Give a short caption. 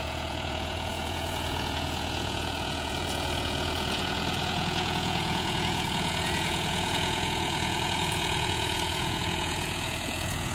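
Mahindra 575 tractor's diesel engine running steadily as it pulls a trailer.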